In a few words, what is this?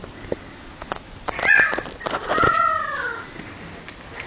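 cat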